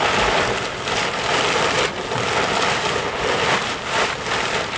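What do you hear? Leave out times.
A large plastic sheet crinkling and rustling as it is rubbed and draped over a horse's back and legs, in irregular swells.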